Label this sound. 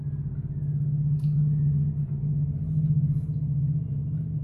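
motor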